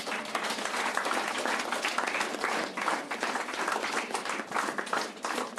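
Audience applauding: many hands clapping in a dense, even patter that starts abruptly and holds steady.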